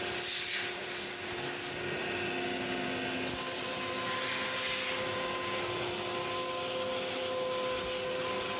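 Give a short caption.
ShopBot PRSalpha CNC router spindle cutting through a sheet of cabinet panels at 18,000 RPM and 500 inches per minute. It makes a steady whine of several tones over a hiss of cutting.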